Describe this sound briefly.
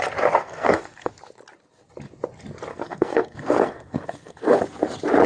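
A mixed-breed dog eating a wet meal of egg and brown rice from the bottom of a nearly empty bowl. It makes quick wet smacking, licking and chewing sounds in bouts.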